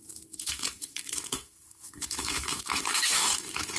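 Waxed-paper wrapper of a baseball-card pack being torn open and crinkled by hand. Scattered sharp crackles come first, then a longer, louder stretch of tearing and rustling in the second half.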